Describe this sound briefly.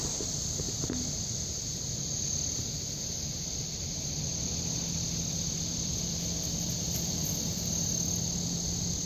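Steady high-pitched insect chorus in summer woods.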